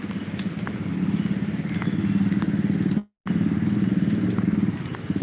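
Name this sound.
traffic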